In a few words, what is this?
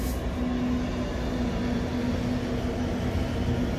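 freight train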